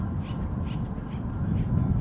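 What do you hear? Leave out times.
A low rumble that builds steadily in loudness.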